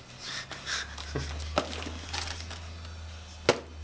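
A ballpoint pen jabbing and scraping at the packing tape on a cardboard box, with scattered taps and rustles and a sharp knock near the end. The pen is too blunt to pierce the tape. A steady low hum sits underneath from about a second in.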